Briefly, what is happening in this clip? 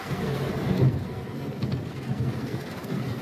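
Heavy rain falling steadily, with rolling thunder.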